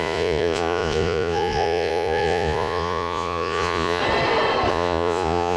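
A basketball bouncing on the court during play, with players and spectators shouting and calling out over it.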